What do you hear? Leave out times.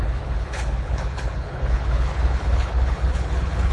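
ČME3 diesel shunting locomotive running with a deep, steady engine rumble as it moves away along the track, with a few sharp clicks scattered through.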